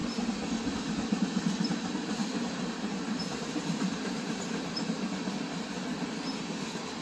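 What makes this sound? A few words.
freight train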